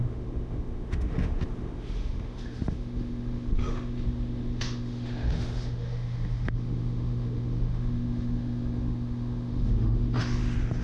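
A steady low electrical hum, like a fan or motor, under irregular knocks and rubbing from a hand pressing and feeling along the acrylic floor of an empty whirlpool tub. The knocks and rubbing get busier and louder near the end.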